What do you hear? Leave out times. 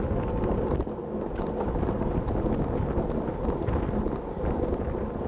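Steady wind rumble buffeting a bike-mounted action camera's microphone while the bicycle is ridden at speed, with a faint steady hum underneath.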